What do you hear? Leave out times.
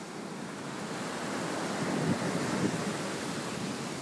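Ocean surf washing on the beach.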